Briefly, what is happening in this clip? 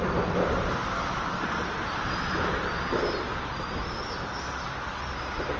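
Steady low rumble of road traffic crossing the concrete bridge overhead, mixed with wind noise, with a few soft knocks.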